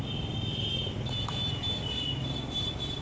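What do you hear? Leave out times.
Steady low rumble of road traffic.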